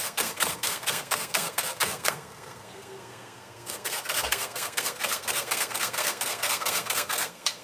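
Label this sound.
kitchen utensil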